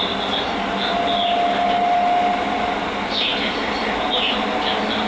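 Cabin running noise of a Hokuso 7300-series electric train with Toyo GTO-VVVF drive, heard from above its main controller. A steady hum and a steady tone sit over continuous rail noise, and the tone swells for a second or two about half a second in. Short high squeaks come and go.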